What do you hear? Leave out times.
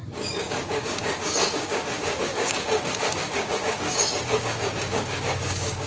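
Thin clear plastic packaging crinkling and rustling as hands pull a kitchen knife and a stainless steel cheese grater out of their bags, with many small crackles throughout.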